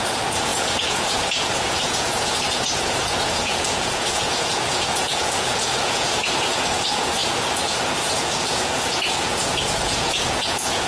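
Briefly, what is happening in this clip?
Steady rain: an even hiss with sharp drops ticking close by at irregular intervals, several at a time in places.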